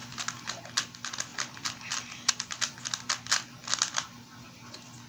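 Plastic Rubik's Cube layers being twisted quickly by hand: a rapid, irregular run of sharp clicks that stops a little past three and a half seconds in as the cube is solved.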